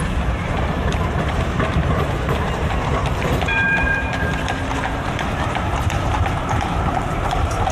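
Horse's hooves clip-clopping on the road as a carriage horse walks past, the clops clearest and most regular in the second half at about three a second. Steady street traffic rumble underneath, with a brief ringing tone about four seconds in.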